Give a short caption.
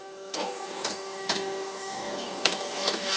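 Pneumatic brad nailer driving nails into pine boards: many sharp shots at irregular intervals, often a few in quick succession. A steady hum runs beneath them.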